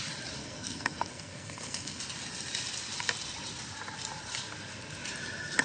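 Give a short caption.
Macaques moving through dry leaf litter and grass: faint rustling with scattered sharp crackles.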